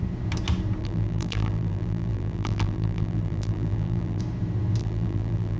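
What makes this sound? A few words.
computer mouse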